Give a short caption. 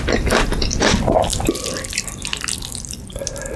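Close-miked wet chewing of black-bean-sauce instant noodles and cube steak.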